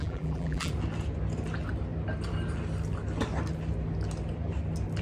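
Eating gol gappa (pani puri): soft chewing and a few short, sharp crackles as crisp puri shells are poked open by hand, over a steady low hum.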